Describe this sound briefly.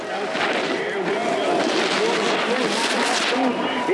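Snowboard edges carving on firm snow in parallel slalom turns, a separate hissing scrape with each turn at irregular intervals, with voices in the background.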